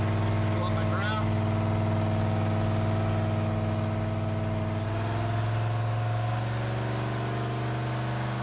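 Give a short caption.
Cammed 4.8-litre LS V8 in a first-gen Chevy S-10 running on a hub dyno for a tuning pull, heard from inside the cab.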